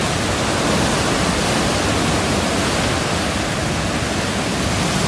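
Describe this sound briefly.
Potomac River floodwater pouring over Dam 5 and churning in the whitewater below: a steady, loud rush of water.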